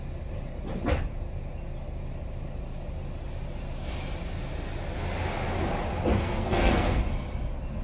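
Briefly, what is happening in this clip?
Volvo B9TL double-decker bus's six-cylinder diesel idling steadily while the bus stands still.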